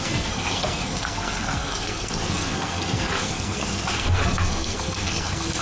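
Thick chicken curry gravy sizzling and simmering in a metal pot, nearly cooked, as a steady hiss. A stirring spoon makes a few light clicks against the pot, the loudest about four seconds in.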